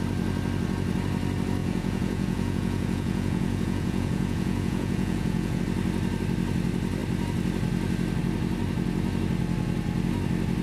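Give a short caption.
A 600cc motorcycle engine idling steadily on fuel vapour from a homemade gasoline bubbler, its gasoline warmed in a pan of hot water so it keeps vaporizing and the idle holds.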